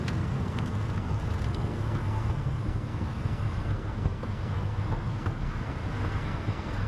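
Casey Jr. Circus Train cars rolling along the track, heard from the back car: a loud, steady low rumble.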